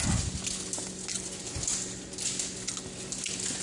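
Mouth sounds of someone chewing a bite of a chocolate-coated marshmallow snack cake: scattered soft clicks and smacks, after a low thump at the start.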